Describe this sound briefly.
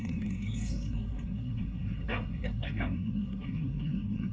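Kobelco Yutani hydraulic excavator's diesel engine running steadily under load.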